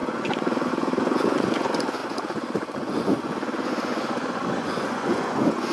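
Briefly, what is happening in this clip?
Suzuki DRZ400E single-cylinder four-stroke dirt bike engine running on a trail ride.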